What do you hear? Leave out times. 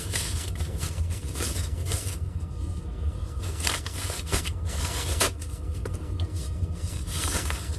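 Thin plastic wrapping crinkling and rustling as it is handled and pulled off a kit guitar's neck.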